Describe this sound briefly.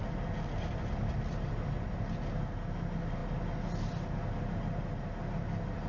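Semi truck's diesel engine running at low speed with a steady low drone, heard from inside the cab as the truck pulls out slowly.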